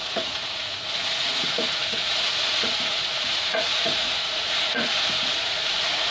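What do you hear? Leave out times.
Wooden spoon stirring chopped collard greens (sukuma wiki) in an aluminium pot, with scattered soft knocks of the spoon against the pot.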